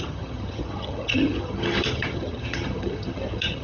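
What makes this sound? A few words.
eating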